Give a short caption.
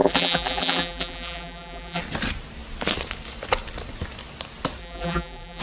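Thick purple slime being squeezed, pressed and poked by hands, giving irregular crackling clicks and pops.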